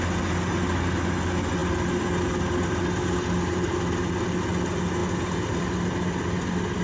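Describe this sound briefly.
Kubota DC-105X combine harvester's diesel engine running steadily under load as the machine cuts and threshes rice, a deep continuous hum.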